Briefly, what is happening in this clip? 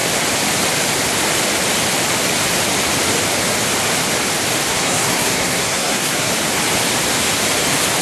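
Mountain stream rushing over rock ledges in small white-water cascades, a steady, even rush of water.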